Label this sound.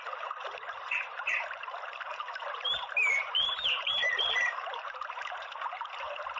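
thrush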